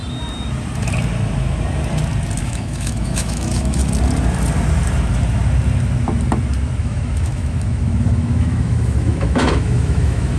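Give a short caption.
Road traffic passing, a steady low rumble, with a few sharp clicks.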